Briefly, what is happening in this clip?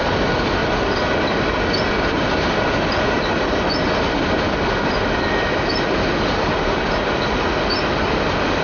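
Empty covered hopper cars of a CPKC grain train rolling past at steady speed, their steel wheels rumbling on the rails with light regular clicking. A thin steady squeal from the wheels runs over the rumble.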